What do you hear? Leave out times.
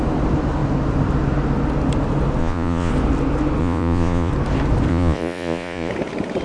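Passing container ship WAN HAI 288: a steady low engine drone with a constant hum under it, mixed with wind noise on the microphone.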